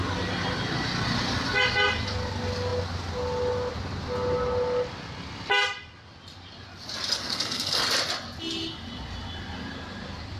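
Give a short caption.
Road traffic with vehicle horns honking repeatedly.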